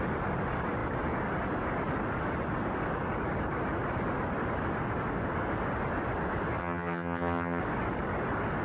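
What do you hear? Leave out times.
A large audience applauding, dense and steady, keeping up at full strength without letting up.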